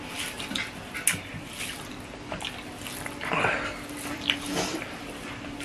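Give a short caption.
Eating noises: fingers squishing and mixing rice with fish curry on steel plates, with wet chewing and lip smacks in short scattered clicks.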